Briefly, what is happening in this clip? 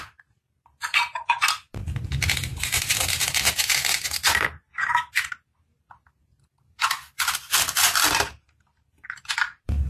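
Velcro tearing apart as a plastic toy knife is pushed through velcro-joined toy fruit halves.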